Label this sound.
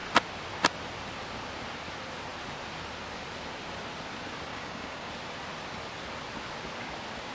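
slaps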